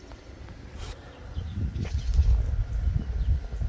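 Wind buffeting the phone's microphone: a low, gusting rumble that builds from about one and a half seconds in.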